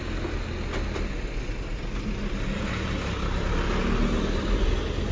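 Diesel truck engines running steadily. The Nissan Diesel CWB370 dump truck is manoeuvring, and the sound grows a little louder about four seconds in as a second truck comes close.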